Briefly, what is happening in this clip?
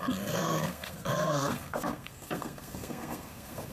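Young puppies growling in play, in two spells.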